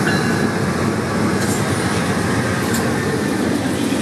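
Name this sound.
train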